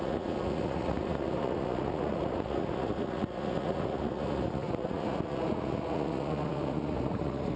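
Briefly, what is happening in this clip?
Electric motor and propeller of an FPV flying wing heard from the onboard camera, a steady droning whine whose pitch rises and falls with the throttle, over wind rush on the airframe.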